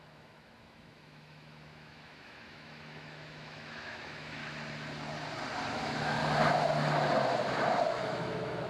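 Class 170 Turbostar diesel multiple unit approaching with a steady engine drone that grows louder, then passing close by with a rush of wheel and rail noise and a few sharp clacks, loudest about six and a half seconds in and fading after it has gone by.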